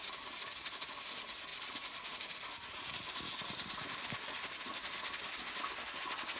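Pressure cooker regulator weight, stacked rings set for 15 psi, jiggling on the vent pipe as steam hisses out from under it, with a fine rapid rattle; the pressure has just reached the weight's setting. The hiss grows louder about halfway through.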